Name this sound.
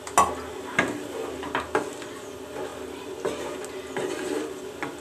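stirring spatula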